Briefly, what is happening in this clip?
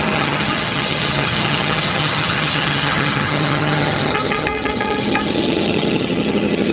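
Scania R500 truck engine pulling away and driving past.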